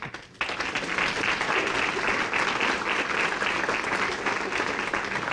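Audience applauding: a burst of clapping that starts about half a second in and tapers off near the end.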